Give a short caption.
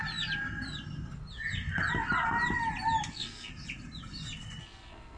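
Birds calling in the background: many quick high chirps, mixed with longer gliding calls that come and go, over a steady low rumble.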